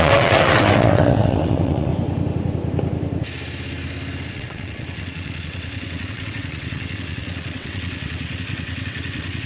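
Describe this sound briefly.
BMW F 850 GS motorcycle's parallel-twin engine revving up through the gears in the distance.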